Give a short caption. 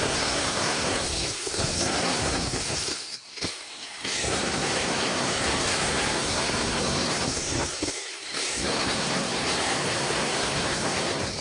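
Handheld electric circular saw cutting a wooden board.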